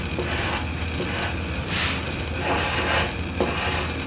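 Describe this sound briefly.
Pencil drawing on paper: a continuous run of short, scratchy strokes at an irregular pace as a sketch is drawn.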